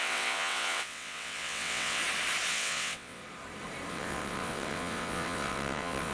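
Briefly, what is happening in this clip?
Bulleid Merchant Navy class steam locomotive 35028 Clan Line hissing loudly as it vents steam while standing.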